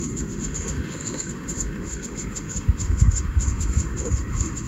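Crickets chirping in fast, even pulses, about four to five a second, over a steady low rumble. A few low thumps come in the second half.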